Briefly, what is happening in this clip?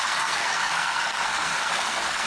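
Hot oil sizzling steadily in a wok as whole pigeons are shallow-fried, a continuous even hiss.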